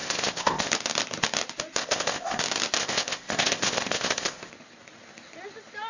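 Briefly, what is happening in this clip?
Consumer ground fountain firework crackling in a dense, rapid, loud stream of tiny pops.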